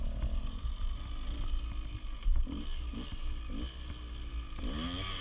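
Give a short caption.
Dirt bike engine running as it is ridden, its revs rising and falling several times.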